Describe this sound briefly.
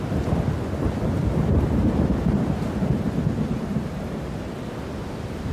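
Heavy storm sound.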